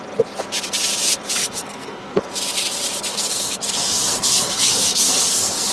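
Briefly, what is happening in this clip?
Paper towel rubbing sanding sealer onto the surface of a dyed sycamore bowl.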